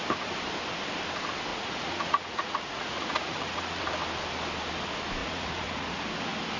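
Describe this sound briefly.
Steady rushing of a stream.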